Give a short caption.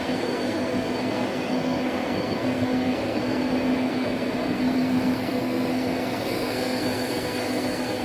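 Steady machine hum of a powered-up Daewoo DMV-500 CNC vertical machining center, a constant low tone with a thin high whine over it.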